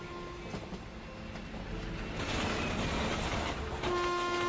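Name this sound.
train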